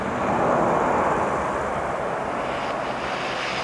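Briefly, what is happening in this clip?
Boeing 737-300 airliner taking off.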